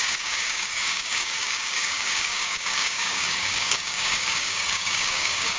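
Onion, ginger, garlic and green chilli paste sizzling steadily in hot oil in a kadai, freshly added, with a few faint clicks through the hiss.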